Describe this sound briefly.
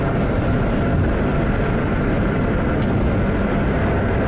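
Road and engine noise inside a car's cabin at highway speed, a steady rumble and hiss.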